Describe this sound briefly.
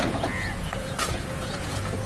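Rustling and crinkling of a woven plastic sack being rummaged through by hand, with irregular light clicks and knocks as a plate is taken out.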